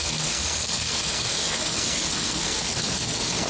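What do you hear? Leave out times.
Heavy tropical downpour: dense rain pouring down steadily.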